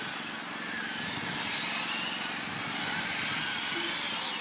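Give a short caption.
Radio-controlled race cars lapping a dirt oval, their motors whining and rising and falling in pitch as they pass on and off the throttle.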